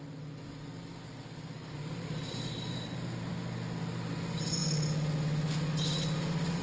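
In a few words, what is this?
diesel locomotive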